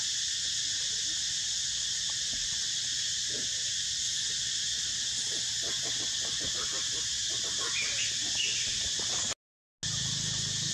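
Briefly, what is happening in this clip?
Loud, steady drone of forest insects, several high pitches held without a break.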